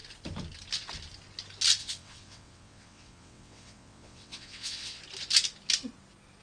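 Scattered light taps, thuds and sharp clicks as someone steps out through a hanging magnetic mesh door screen, the screen's strips rustling and clacking as they fall back together, over a faint steady low hum.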